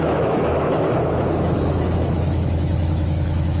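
Piston aircraft engine droning steadily with a strong low hum, rougher and noisier in the first half, smoothing out toward the end.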